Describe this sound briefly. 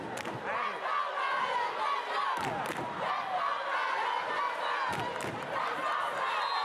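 A basketball crowd in a school gymnasium, many voices shouting and cheering at once, loud and unbroken.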